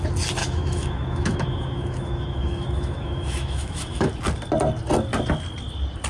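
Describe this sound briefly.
Insects chirping in a steady, regular high pulse, with scattered sharp knocks and clicks over it, about half a dozen of them loud.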